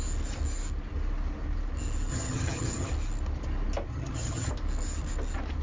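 A fishing reel on a heavy offshore rod whirs in spells of about a second, with short pauses, as a fish is fought and line is cranked in. A heavy, steady low rumble of wind buffeting the microphone runs underneath.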